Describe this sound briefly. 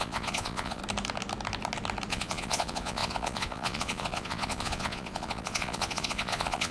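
Mechanical keyboard with custom cast resin keycaps being typed on.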